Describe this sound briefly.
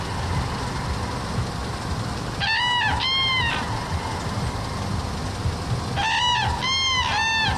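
Eurasian cranes calling.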